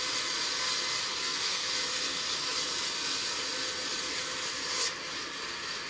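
Sawmill band saw cutting lengthwise through a log, running steadily with a faint high steady tone. About five seconds in there is a sharp knock, after which it runs a little quieter.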